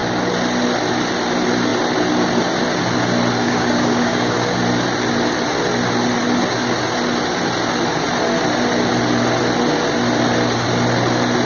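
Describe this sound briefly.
A steady machine-like drone with a constant low hum, like a motor or fan running, unchanged throughout.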